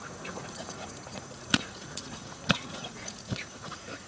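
Scuffling of a young German Shepherd playing rough with a person on grass, with three sharp taps about a second apart.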